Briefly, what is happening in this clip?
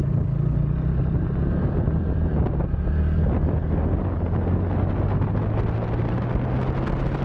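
Honda CB150F's single-cylinder engine running as the bike is ridden.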